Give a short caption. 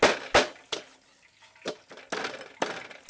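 Cleavers chopping raw chicken wings, a string of sharp, uneven chops from more than one cutter.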